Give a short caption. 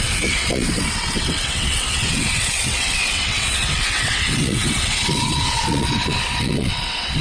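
Electric shearing handpiece running steadily as it cuts through alpaca fleece, with irregular low rumbles underneath.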